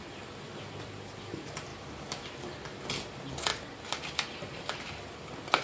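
A spoon clicking and scraping against graham crackers and an aluminium foil tray while spreading condensed milk: irregular light clicks, the sharpest about five seconds in.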